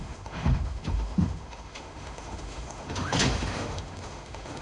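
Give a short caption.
Light rain pattering, with scattered clicks, knocks and rustles as tent fabric and tent poles are handled.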